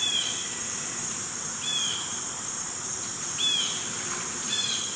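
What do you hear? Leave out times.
Steady high-pitched drone of insects.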